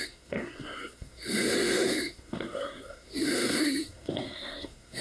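A man breathing softly close to the microphone, four breaths about two seconds apart, with a few faint clicks between them.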